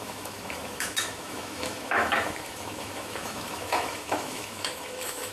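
Thick kofta gravy simmering in a frying pan as it comes to the boil, with a faint steady hiss and a few scattered soft pops and clicks.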